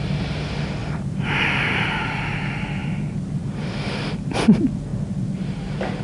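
A woman breathing slowly and audibly through a held yoga pose, with a long breath about one and a half seconds in and a short sharp sound about four and a half seconds in.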